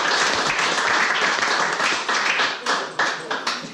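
A small audience applauding. The dense clapping thins out about halfway through into a few separate claps and dies away near the end.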